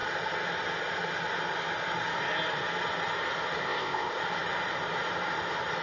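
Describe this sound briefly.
Coleman Exponent Denali multi-fuel backpacking stove burning at full flame: the burner gives a steady, even rushing noise with no change in pitch or level.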